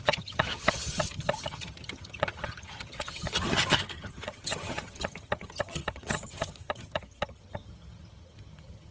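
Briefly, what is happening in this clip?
Jib sail of a Hobie Getaway catamaran flapping and its rigging rattling as the sail is unfurled: a rapid, irregular crackle and clatter, broken by two short gaps.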